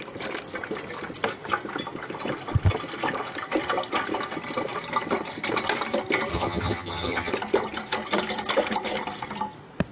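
Water poured from a plastic bottle into an empty stainless steel pot, splashing steadily on the metal and the rising water. The pouring stops near the end, followed by a couple of light clicks.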